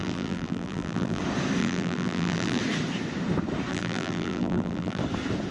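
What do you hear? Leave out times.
A container freight train's wagons rolling past close by: a steady, loud rumble of steel wheels on the rails, broken by repeated short clatters.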